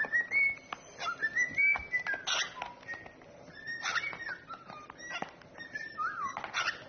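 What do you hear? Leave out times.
Cockatiel whistling short chirpy phrases over and over, each sliding up and down in pitch, with sharp clicks in between.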